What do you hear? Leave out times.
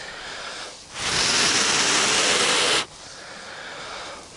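A person blowing long, steady breaths into a dry-grass tinder nest around the glowing charred end of a rope lighter, coaxing the ember toward flame. A gentler swell comes first.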